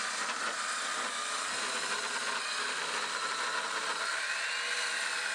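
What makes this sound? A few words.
circular saw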